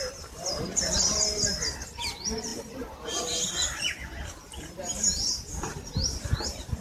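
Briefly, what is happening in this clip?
Small birds chirping and twittering, faint.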